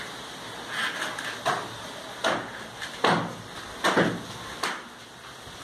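Hammer blows against a masonry wall, about six strikes at roughly one a second, each a sharp knock with a short ring.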